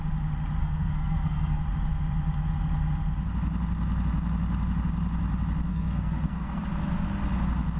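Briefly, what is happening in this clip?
SeaRey amphibian's pusher engine running steadily as the seaplane taxis on the water.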